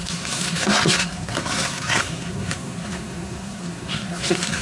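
Plastic packaging rustling and crinkling as it is handled and unwrapped, a string of short crackles and taps, busiest about a second in and again near the end, over a steady low hum.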